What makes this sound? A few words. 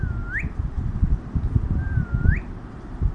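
whistle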